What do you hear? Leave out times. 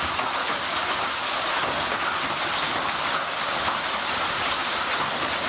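Heavy hail falling on a lawn and concrete grass pavers: a steady, dense patter of countless small impacts with no letup.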